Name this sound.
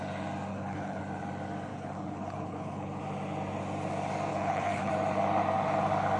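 truck engine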